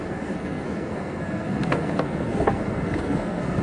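Truck driving slowly along a rough dirt forest track, heard from inside the cab: a steady rumble of engine and tyres, with a few light knocks and rattles about halfway through.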